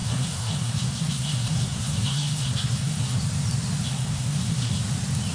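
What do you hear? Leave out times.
Outdoor bird-cam ambience.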